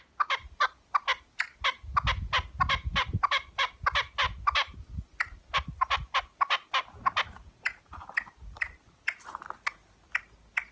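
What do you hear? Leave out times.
Red-legged partridge calling.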